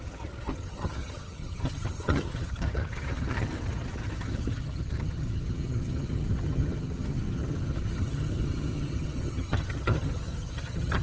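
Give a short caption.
Mountain bike ridden over dirt singletrack: tyres running on the trail with many small clicks and rattles from the bike.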